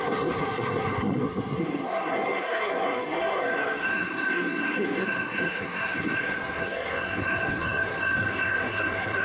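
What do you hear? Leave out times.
Air horn of an approaching Norfolk Southern GE ES40DC locomotive blowing the grade-crossing signal in the distance: two long blasts, a short one.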